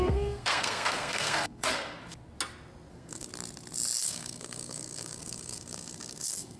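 Pencil scratching on a hard surface, a single knock, then an electric etching pen crackling and hissing in two short bursts as its tip sparks against the surface.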